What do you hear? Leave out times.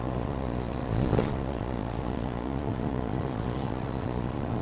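Car engine and road noise inside the cabin while driving, a steady low hum, broken by a few short knocks and rattles.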